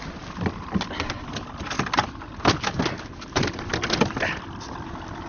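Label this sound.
boat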